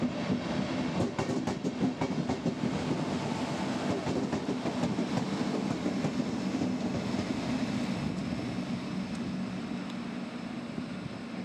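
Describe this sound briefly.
Regional push-pull train of Silberling (n-Wagen) coaches, pushed by a DB class 112 electric locomotive, passing close by: the wheels clatter sharply and irregularly over rail joints and points, over a steady low hum.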